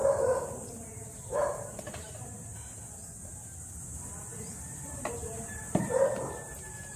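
A dog barking in about four short bursts with pauses between them, over a steady low background hum.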